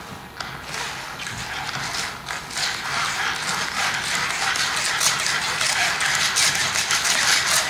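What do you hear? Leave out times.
Rubbing and scratching noise with many small clicks as a robot teddy bear moves its arms and body, its plush fur brushing close to the microphone.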